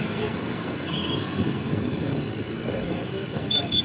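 Road traffic noise heard from a moving vehicle on a wet street: a steady, dense low rumble of engines and tyres, with a brief high tone about a second in and another near the end.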